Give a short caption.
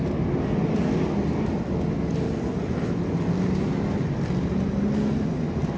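Short-track stock cars running laps together, a steady, loud engine drone whose pitch drifts slightly up and down as the cars go around.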